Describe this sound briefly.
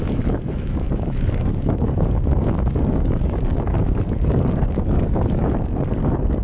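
Wind buffeting the microphone while riding along, a loud steady low rumble.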